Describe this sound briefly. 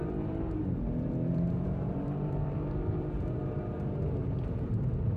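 Car engine heard from inside the cabin, accelerating hard on a track lap.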